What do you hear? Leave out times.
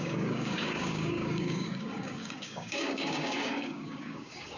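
Stir-frying in a large iron wok: food sizzling steadily while a long-handled steel ladle scrapes and clanks against the wok.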